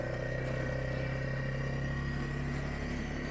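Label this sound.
ATV engine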